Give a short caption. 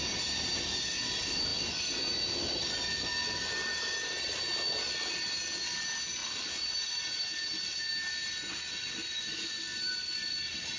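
Loaded coal hopper cars of a freight train rolling past at close range. The steel wheels squeal in thin, steady high tones over the continuous rolling noise of wheels on rail.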